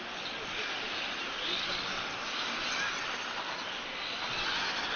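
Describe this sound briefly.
Several 1/10-scale electric RC touring cars lapping the track, their motors making a high whine that rises and falls as they speed up and slow through the corners.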